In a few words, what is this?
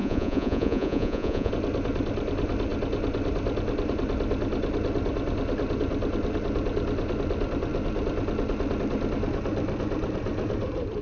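sewing machine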